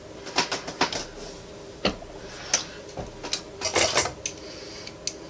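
Sharp metallic clicks and clinks of a freshly seated 6.5 Grendel cartridge and metal reloading tools being handled at a reloading press. It comes as a string of irregular ticks, loudest in a cluster about four seconds in.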